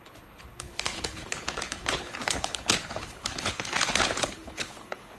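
Brown paper takeaway bag rustling and crinkling as it is cut open with scissors and pulled apart by hand, with dense irregular crackles from about a second in.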